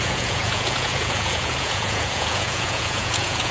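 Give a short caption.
Water gushing full out of a corrugated plastic drain pipe, a steady rushing now that the beaver clog has been cleared.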